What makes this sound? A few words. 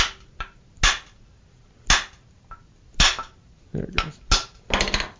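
hammer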